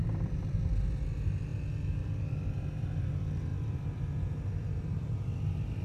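Car engine and road rumble heard from inside the cabin as the car moves slowly: a steady low rumble with a faint hum above it.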